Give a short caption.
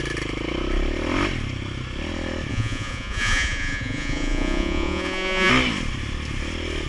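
Dirt-bike engines idling steadily.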